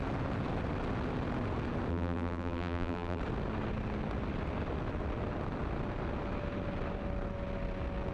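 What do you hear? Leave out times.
Suzuki GSX-R600 inline-four motorcycle engine pulling through the gears while riding.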